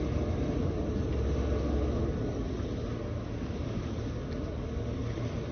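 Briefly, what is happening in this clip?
Steady low rumble of a 49.5 m Palmer Johnson superyacht's engines idling as it holds position stern-to against the quay while docking.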